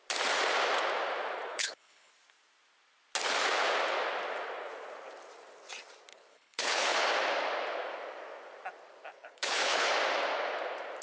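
Single pistol shots from a heavy semi-automatic handgun, about five spaced two to three seconds apart. Each crack is followed by a long echo that rolls back off the wooded hillside and fades. The last shot is from a Desert Eagle.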